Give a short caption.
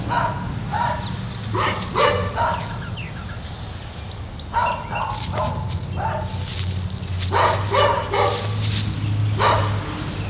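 Dogs play-barking: short barks in quick bursts of several at a time, repeated throughout, over a steady low hum.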